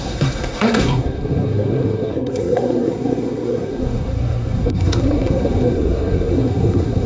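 A steady low mechanical hum, with a sharp click about half a second in and a fainter click a little past the middle.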